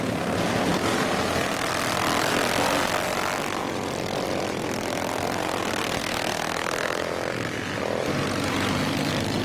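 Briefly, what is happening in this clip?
Several racing lawn mower engines running hard around a dirt oval.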